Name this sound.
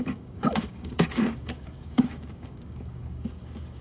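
knocks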